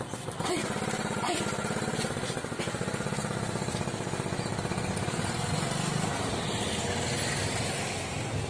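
Small commuter motorcycle engine pulling away, with two short loud blips about half a second in, then running at a steady pace and fading slightly as the bike rides off.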